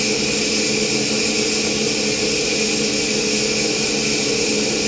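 Veyron three-phase brushless electric fuel pump running on high mode with the engine off, a steady even hum with a hiss, holding about 91 psi of fuel pressure.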